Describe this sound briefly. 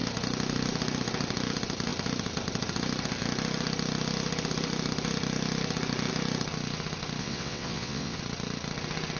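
Saito FA-82 four-stroke glow engine and its propeller running steadily while being run in on its first tank of fuel.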